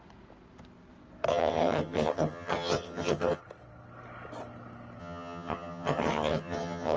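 Handling noise from a phone and a cardboard box being moved about: bursts of sharp clicks, knocks and rubbing, about one and a half seconds in and again near the end, over a faint steady low hum.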